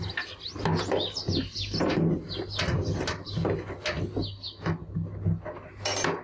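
Rubber door gasket of a Whirlpool front-loading washing machine being worked onto the drum opening by hand: a run of clicks, knocks and rubbing, with short high squeaks, and one sharp snap near the end.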